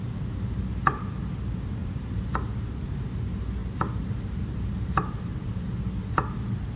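A chef's knife cutting carrot into small dice on a plastic cutting board: five separate knocks as the blade strikes the board, about one every second and a half, over a low steady hum.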